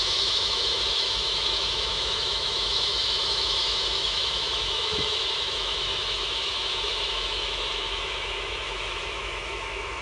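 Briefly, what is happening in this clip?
Steady whirring of a wind turbine spinning in storm wind, with a high whine that slowly falls in pitch as the wind dies down and the turbine slows.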